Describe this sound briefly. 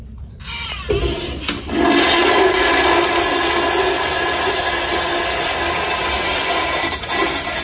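American Standard Cadet toilet on a flushometer valve flushing.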